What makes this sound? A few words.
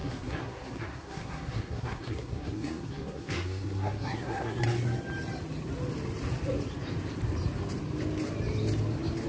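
rooster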